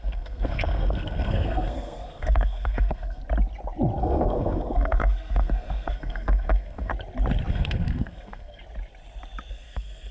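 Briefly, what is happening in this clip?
Muffled rush and deep rumble of river current against an underwater camera housing on a scuba drift dive, with irregular louder surges of bubbling.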